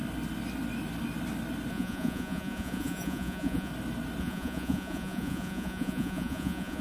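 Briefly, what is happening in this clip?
Steady machine hum with a faint, thin high whine over it, running without a break.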